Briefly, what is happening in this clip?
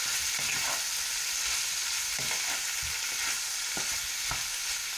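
A pan of vegetables, pineapple, prawns and scrambled egg sizzling steadily while being stir-fried, with a utensil knocking against the pan a few times as it is stirred.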